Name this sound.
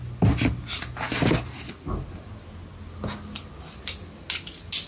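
handling noise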